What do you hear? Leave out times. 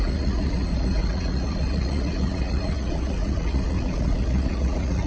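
Steady low wind rumble buffeting the microphone on an open sea cliff, with a few brief faint clicks.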